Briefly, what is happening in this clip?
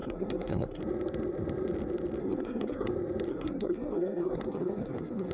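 Steady wind and road noise on a camera riding along on a road bicycle, with fixed droning bands and many small clicks and rattles from road-surface vibration.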